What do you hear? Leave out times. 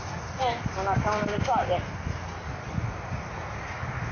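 Horse's hoofbeats on grass as it trots and canters around a lunge circle: soft, uneven low thuds.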